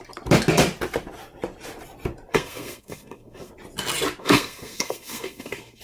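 White cardboard box being opened by hand: irregular scrapes, rustles and knocks of cardboard as the tape and lid flaps are worked loose, the sharpest knock about four and a half seconds in.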